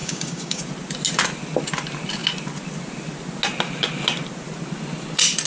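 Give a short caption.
Sharp clicks and knocks of paintball marker parts being handled and fitted together, as the upper with its handguard is joined to the lower frame.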